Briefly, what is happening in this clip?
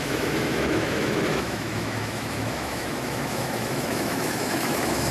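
1938 JEP O-scale electric tinplate model railcar (Autorail Nord) running on metal track. Its electric motor whirrs steadily and its wheels rattle along the rails.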